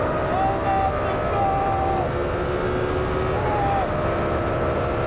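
Prost Formula 1 car's V10 engine running under heavy wind and road noise, its pitch holding steady and dipping briefly a few times.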